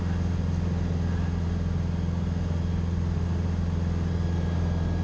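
Engine and propeller of a single-engine light aircraft droning steadily, heard from inside the cockpit.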